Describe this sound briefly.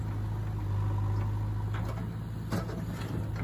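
JCB 3DX backhoe loader's diesel engine running steadily, with a few short knocks along the way.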